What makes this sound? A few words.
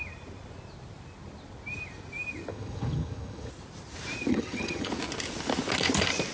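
bird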